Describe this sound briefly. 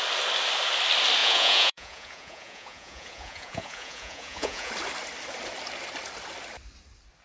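Steady rush of water along a rocky, seaweed-covered sea shore.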